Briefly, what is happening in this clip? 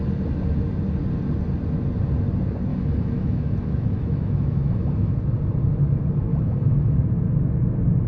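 A steady low rumble.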